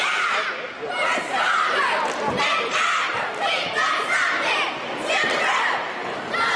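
A cheerleading squad shouting a cheer in unison, in short rhythmic phrases about once a second.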